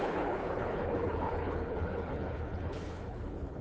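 A deep, steady rumble that swells in just before and holds, with no clear rhythm or pitch.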